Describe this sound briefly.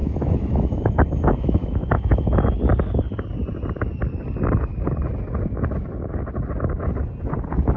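Heavy wind buffeting the microphone.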